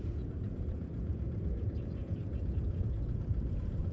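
Wind buffeting a body-worn action camera's microphone: a steady low rumble.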